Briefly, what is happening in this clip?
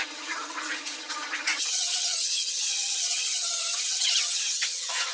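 Light taps and clicks of wooden pieces and a glue bottle handled on a workbench, over a faint steady hum.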